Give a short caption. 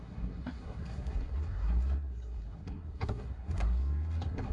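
Land Rover running as it is driven over bumpy wet grass.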